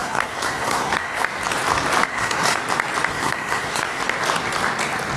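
Conference audience applauding, many hands clapping at once, welcoming the next speakers; the clapping dies away near the end.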